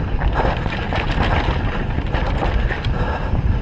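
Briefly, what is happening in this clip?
Mountain bike riding fast down rocky dirt singletrack: wind buffeting the microphone, tyres rolling and crunching over dirt and rock, and frequent sharp clicks and rattles from the bike as it hits the bumps.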